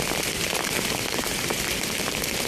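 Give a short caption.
Steady rain falling: a dense, even hiss, mostly high-pitched, dotted with many small drop ticks.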